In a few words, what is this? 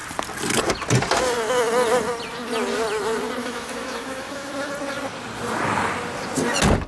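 car boot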